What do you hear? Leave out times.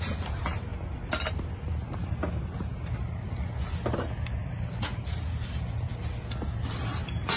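Shards of hail-broken glasshouse glass clinking and crunching in sharp separate clicks.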